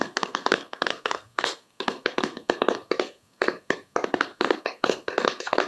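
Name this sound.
tapping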